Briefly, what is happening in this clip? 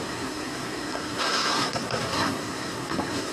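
Metal paint-can lid being pried up with a thin metal rod and lifted off.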